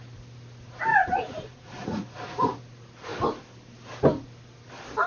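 A dachshund's short yips and barks during rough play, a few in a row with gaps, the loudest near the end, mixed with short breathy huffs.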